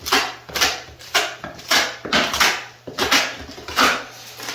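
A small steel hand trowel scraping and pressing wet Structolite base-coat plaster onto wood lath in short repeated strokes, about two a second. It is laying the scratch coat, working the plaster tight into the lath so that it keys in behind the boards.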